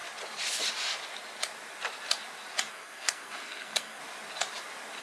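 A soft rustle, then a run of about eight light, sharp clicks, one every half second or so, that stops near the end.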